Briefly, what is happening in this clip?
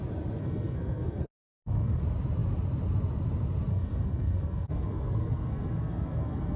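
Road and wind noise inside a moving car.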